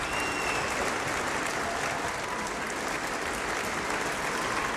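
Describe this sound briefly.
Audience applauding steadily in a concert hall as the orchestra takes its bows.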